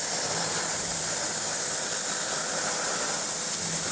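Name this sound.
laser cutter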